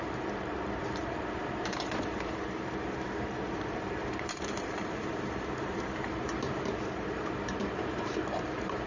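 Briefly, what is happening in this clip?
Two eggs frying in a stainless steel pan.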